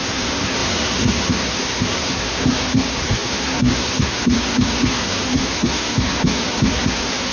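Dry-erase marker writing on a whiteboard: a string of faint, soft low taps as the strokes press against the board, irregular and coming thicker in the second half.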